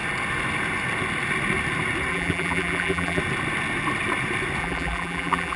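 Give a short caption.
Underwater ambience over a coral reef, picked up by a camera underwater: a steady hiss with dense fine crackling throughout.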